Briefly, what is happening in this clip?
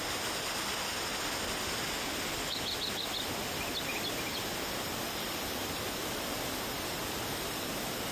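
Steady outdoor hiss of moving air and water.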